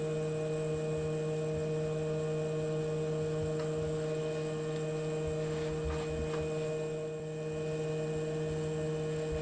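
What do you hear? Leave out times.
Steady electrical hum holding several pitches, with faint scattered ticks and scrapes as old gasket is picked off a motorcycle cylinder.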